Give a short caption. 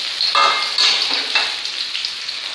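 Tempeh, sliced shallots and chillies sizzling in oil in a metal wok.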